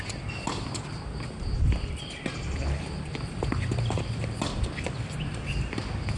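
Tennis ball being struck by rackets and bouncing on a hard court during a rally: several sharp pops about a second apart, over a low steady rumble.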